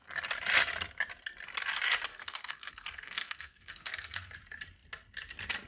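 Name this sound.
marbles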